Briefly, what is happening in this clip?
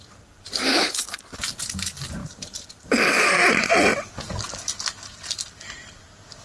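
A kitten scrabbling about inside a fabric shopping bag, the bag rustling and scratching in short irregular bursts.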